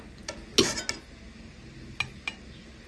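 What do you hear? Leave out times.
Knife and fork knocking, scraping and clinking against a glass tray and a china plate as a slice of cake roll is cut and lifted across.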